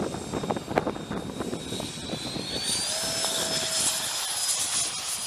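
Twin electric motors and propellers of a Dynam Cessna 310 RC model plane whining, the whine rising in pitch about two seconds in and then holding steady, with wind buffeting the microphone at first.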